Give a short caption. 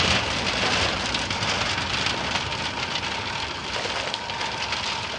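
Dry pellet bait poured from a bag into a steel drum barrel, making a steady rain-like rattling hiss of pellets spilling against the metal and each other.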